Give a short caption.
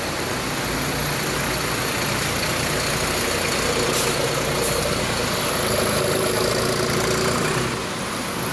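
Diesel engine of a Kramat Djati Jetbus coach running as the bus pulls away.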